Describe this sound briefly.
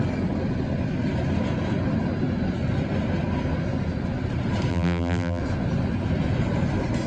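Freight train of open-top hopper cars rolling past at a grade crossing: a steady rumble and clatter of steel wheels on the rails, with a few faint clicks.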